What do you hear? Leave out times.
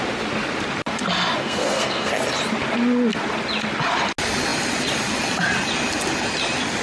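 A person eating cooked oysters with her fingers.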